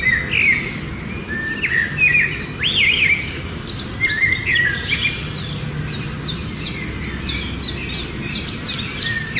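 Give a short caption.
Birds chirping and singing: many short, quick chirps and trills throughout, over a faint low steady hum.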